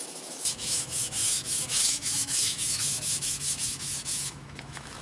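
Hand sanding primer on a car's body panel with 500-grit paper, fast back-and-forth strokes of about four a second, easing off near the end.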